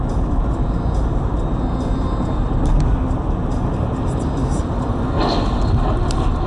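Steady road and engine noise heard inside a moving car on a highway, with a knock about three seconds in. Around five and a half seconds in comes a short crash sound, followed by a sharp bang, as a car ahead strikes the guardrail.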